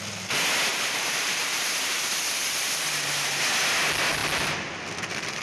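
Drag racing cars launching off the start line and making their run: a sudden, very loud roar about half a second in that overloads the microphone into a harsh hiss for about four seconds, then falls away.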